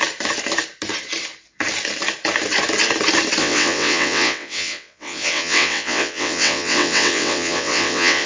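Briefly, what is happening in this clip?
A wire balloon whisk beating flour into runny cake batter in a mixing bowl, with quick, even scraping and clicking strokes.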